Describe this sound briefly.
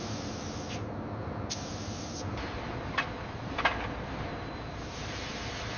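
Steady spraying hiss from a spray gun coating enamel, with a low hum underneath.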